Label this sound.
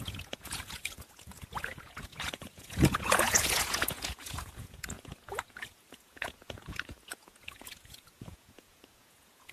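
kayak paddle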